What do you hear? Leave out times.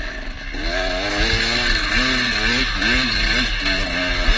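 Dirt bike engine under way on a rough trail, revving up and down again and again as the throttle opens and closes.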